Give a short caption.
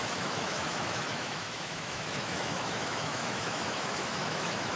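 Heavy rain falling steadily, a dense, even hiss of countless drops.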